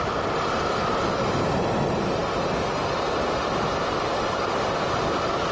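Steady rush of wind and road noise from riding a Sur-Ron electric motorbike at road speed, the wind blowing across the microphone.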